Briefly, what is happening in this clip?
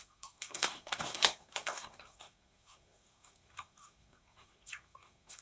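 Plastic snack bag crinkling and rustling as it is handled.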